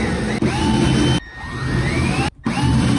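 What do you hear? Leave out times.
Milwaukee cordless drill boring 1/4-inch holes into ceiling drywall in three short runs, its motor whine climbing in pitch as it speeds up.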